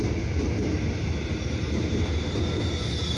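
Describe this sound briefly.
Korail Line 1 electric multiple unit running slowly into the station, heard from inside the carriage: a steady rumble of wheels on track.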